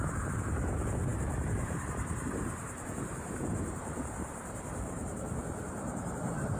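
Steady outdoor background noise: an uneven low rumble under a continuous high-pitched buzz.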